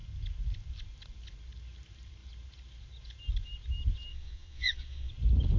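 Osprey chirping: a series of short, even, high notes about three seconds in and faint high peeps throughout, with one louder sweeping call just before the end. A low rumble comes up strongly in the last second.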